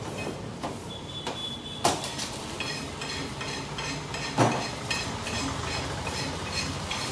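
Long knife filleting an Asian sea bass on a wooden chopping block: two sharp knocks a few seconds apart, then a run of quick rasping strokes as the blade works along the fish, over a steady low rumble.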